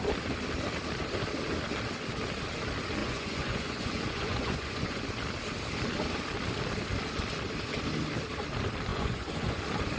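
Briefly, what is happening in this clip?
Steady running noise of a moving passenger train heard from the carriage's open side: wheels on the rails and the rush of wind.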